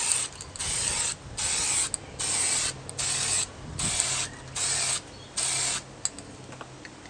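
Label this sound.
spray can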